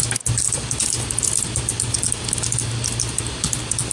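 Typing on a keyboard: a quick, irregular run of light key clicks, with a low steady hum underneath.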